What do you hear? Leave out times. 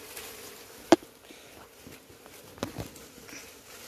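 Honeybees buzzing steadily around an opened nest, with scattered sharp clicks and knocks as comb is cut and handled.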